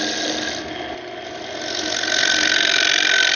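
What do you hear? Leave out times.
A lathe chisel cutting the face of a spinning Korean walnut plate blank on a wood lathe: a steady hissing scrape of steel on wood, easing off and coming back several times as the cuts pause and restart.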